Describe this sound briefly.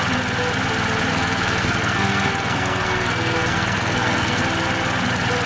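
Small outboard motor running steadily in a water test tank, with its engine speed wavering slightly.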